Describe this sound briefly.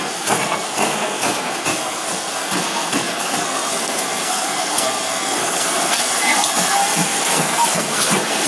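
GWR 2884 class 2-8-0 steam locomotive No. 3802 pulling away with exhaust chuffs.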